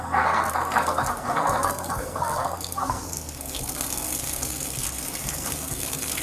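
Water running from a bathtub spout into the tub: splashing unevenly for about three seconds, then a steadier rushing hiss. The new pressure balance valve trim and spout are being run to test them.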